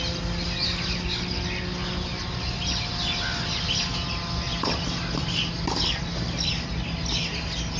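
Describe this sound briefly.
Birds chirping throughout, with a few sharp knocks of tennis balls struck by rackets.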